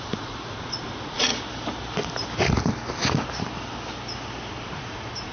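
Knocks and rustles from a bent steel bar wrapped in suede pads being handled, in a cluster that peaks about two and a half seconds in. A faint high chirp repeats about once a second.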